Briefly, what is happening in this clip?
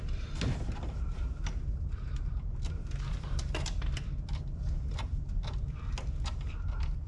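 Hand tools working wire at a metal electrical box: scattered small clicks and taps of pliers and wire strippers on wire and steel.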